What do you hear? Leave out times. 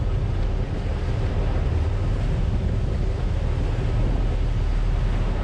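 Boat under way: engine running with water rushing past the hull and wind buffeting the microphone.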